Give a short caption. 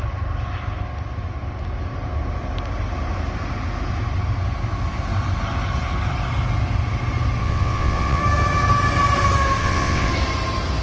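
CSX diesel freight train passing close by: the locomotive's horn sounds a chord of several tones as it approaches.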